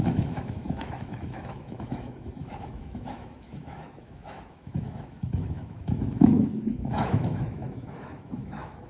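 A horse's hoofbeats cantering on sand footing: a run of dull thuds, with a heavier landing thud just after the start as the horse comes down from a jump.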